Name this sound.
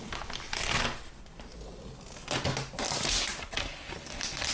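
plastic wrap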